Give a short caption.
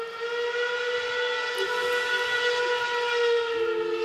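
Steam locomotive whistle sounding repeated long blasts of two or more notes together, bending slightly in pitch as each blast starts and stops.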